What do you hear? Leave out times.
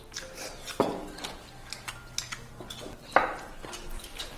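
Tableware at a meal: a few scattered knocks and clinks of a spoon against stainless steel bowls on a wooden table, with faint room noise and brief snatches of voices in between.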